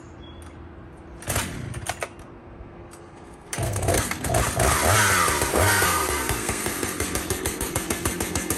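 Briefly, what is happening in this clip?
Jonsered two-stroke chainsaw starting up: two short bursts.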